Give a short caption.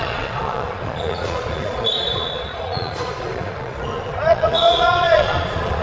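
A basketball bouncing on a hardwood gym floor during a game, with players' voices calling out. Everything echoes in a large gymnasium.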